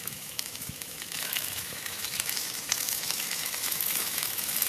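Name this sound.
frying fish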